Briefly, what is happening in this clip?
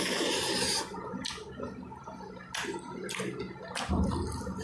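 Close-up mouth sounds of eating by hand.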